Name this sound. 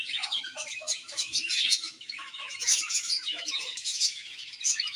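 budgerigar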